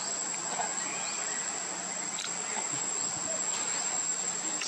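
Steady high-pitched drone of insects, with two sharp clicks about two and a half seconds apart.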